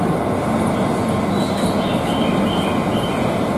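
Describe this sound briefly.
JR East 205 series electric train standing at a station platform, its onboard equipment giving a steady, unchanging hum.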